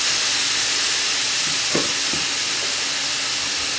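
Pork pieces frying in oil in a stainless steel frying pan, on a hob just turned down to a low setting: a steady sizzling hiss that eases slightly, as a wooden spatula stirs the meat, with a couple of faint knocks about two seconds in.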